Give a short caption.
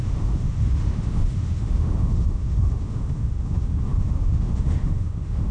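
Wind buffeting the microphone of a camera riding along on a moving bicycle: a loud, gusty low rumble that rises and falls unevenly.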